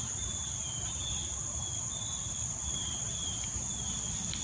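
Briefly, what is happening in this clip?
Insect chorus: a steady high-pitched drone.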